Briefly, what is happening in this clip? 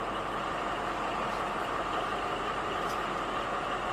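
DB class 218 diesel locomotive's MTU 4000 engine idling steadily at a standstill.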